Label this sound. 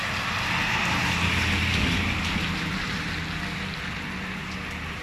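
rain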